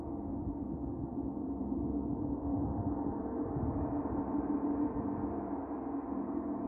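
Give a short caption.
Large hanging gong played with a soft mallet.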